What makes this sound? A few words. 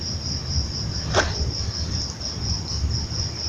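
insect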